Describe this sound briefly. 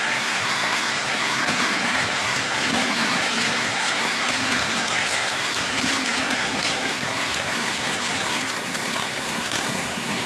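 Model freight train rolling past on curved track: a steady rattle of the cars with wheels clicking rapidly over the rail joints.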